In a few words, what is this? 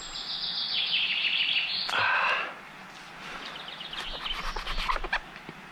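knife cutting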